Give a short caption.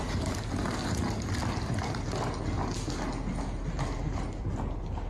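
Ridden horse's hoofbeats on deep arena sand.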